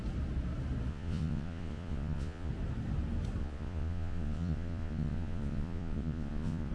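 City street ambience dominated by a steady low rumble of road traffic, with a few faint clicks now and then.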